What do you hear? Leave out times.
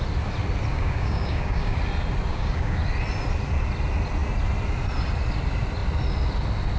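Electric RC airplane with a geared Himax brushless motor and 10x7 propeller, whining as it flies aerobatics overhead.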